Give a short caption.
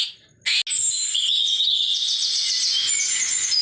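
Snake hissing.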